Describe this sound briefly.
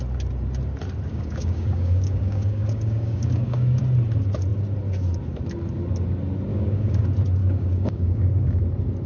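Inside a moving car: steady low engine and road rumble that swells and eases as it drives, with scattered light clicks and rattles throughout.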